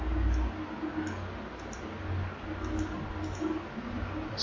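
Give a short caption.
Computer mouse clicking, a scatter of faint, quick clicks as options are picked in a settings menu, over a low steady hum.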